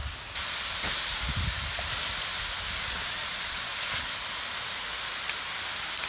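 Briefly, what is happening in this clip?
A bed of hot charcoal and stones hissing steadily.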